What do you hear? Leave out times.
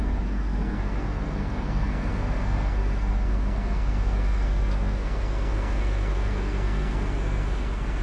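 City street traffic noise with a steady low rumble from riding along the road on a scooter, slowly growing louder.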